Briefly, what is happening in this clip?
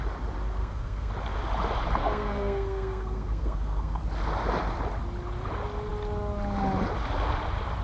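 Distant propeller aircraft engine drone, its pitch fading in and out and sagging slightly as the plane flies overhead.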